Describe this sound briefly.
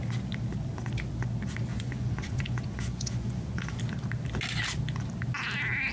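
Week-old Florida panther kitten suckling formula from a baby bottle: faint, quick wet clicks of sucking.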